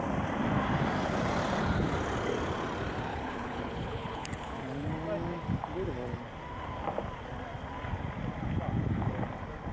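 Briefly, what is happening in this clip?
Wind buffeting the microphone, with common cranes calling now and then from flocks flying overhead.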